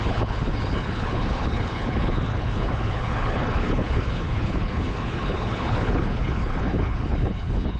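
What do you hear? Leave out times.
Freight train running past: a continuous heavy rumble of the diesel locomotive and its wagons, with thin high squeals from the wheels on the rails.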